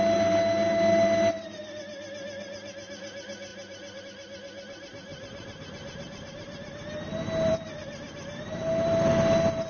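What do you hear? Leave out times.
Small air die grinder in a lathe tool post whining steadily as its small grinding wheel grinds down a washer turning in the lathe.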